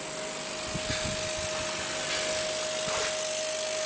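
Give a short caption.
CO2 laser cutting machine running while it cuts clear acrylic sheet.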